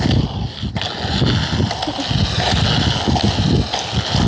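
Rolling noise while riding along a street: wheels running over asphalt, with wind buffeting the microphone in an uneven rumble and steady hiss.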